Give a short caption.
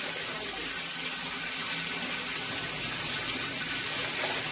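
Mini portable washing machine agitating clothes in water: a steady rush of churning water in the open tub over a faint low motor hum.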